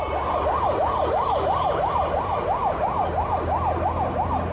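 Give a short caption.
Emergency vehicle siren yelping.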